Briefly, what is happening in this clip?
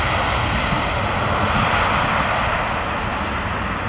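Boeing 777-300ER's two GE90 jet engines during the landing roll after touchdown.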